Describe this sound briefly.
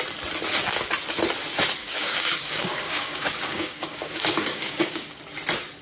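Thick cardboard punchboards of game tiles being lifted out of a board-game box and handled: sliding, scraping cardboard with many light taps and clicks.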